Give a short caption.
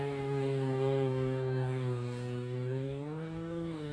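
Side-by-side UTV engine held at high revs under load on a mud course.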